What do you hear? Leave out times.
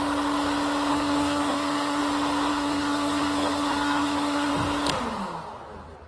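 Electric heat gun blowing hot air with a steady motor hum.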